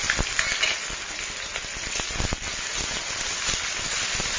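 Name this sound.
frying onions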